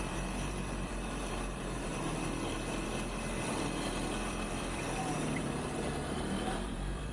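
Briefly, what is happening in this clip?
ATV engine running under load, carrying two riders up a snowy driveway, its pitch rising and falling a few times with the throttle.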